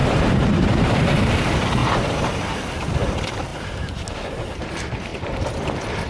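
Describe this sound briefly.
Wind buffeting the microphone during a mountain-bike descent.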